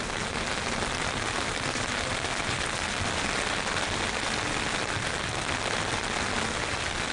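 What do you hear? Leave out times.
Heavy hurricane rain falling steadily on pavement and hard surfaces, an even hiss of drops with a low rumble underneath.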